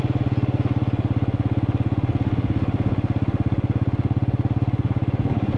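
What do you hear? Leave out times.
Motorcycle engine running at a steady speed while riding, its note holding nearly constant.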